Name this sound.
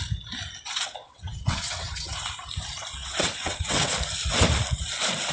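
rustling vegetation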